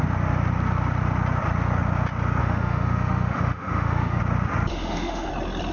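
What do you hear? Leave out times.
Vineyard tractor engine running steadily as it pulls a mounted cultivator and under-vine tiller through the rows.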